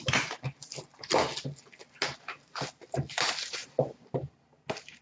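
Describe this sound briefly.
Cardboard trading card box being opened and its foil packs handled and torn, giving irregular bursts of tearing, crinkling and rustling with small clicks.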